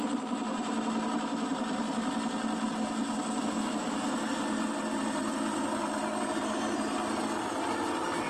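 Helicopter noise played back over loudspeakers as a noise simulation: a steady rotor and engine drone with a rapid flutter.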